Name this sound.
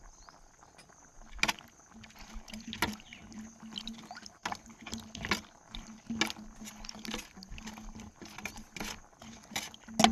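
spatula stirring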